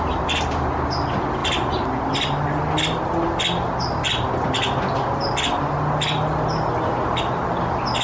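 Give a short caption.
Male Nuttall's woodpecker calling.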